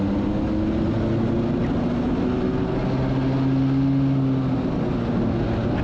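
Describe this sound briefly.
Go-kart engine running at speed, its pitch repeatedly falling and climbing again as the kart slows for corners and accelerates out of them.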